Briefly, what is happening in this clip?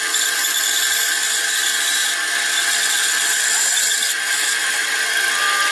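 Cordless jigsaw cutting a pine board.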